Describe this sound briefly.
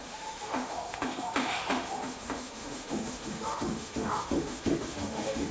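Hand sanding.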